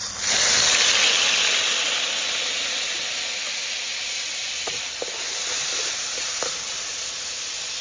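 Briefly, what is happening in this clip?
Metal spatula scraping and clicking against a steel wok as minced garlic is stirred in oil, over a light sizzle.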